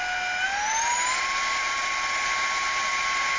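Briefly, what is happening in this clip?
OPOLAR cordless blower/vacuum running in blow mode, its motor giving a steady high whine on the low setting.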